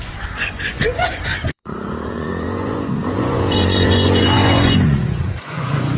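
A motorcycle passes close by, its engine note rising and falling as it comes up, loudest a little past the middle, then fading away.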